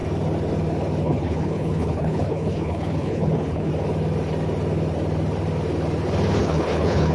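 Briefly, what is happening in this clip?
A boat's engine running steadily under way, with water rushing in the wake and wind on the microphone.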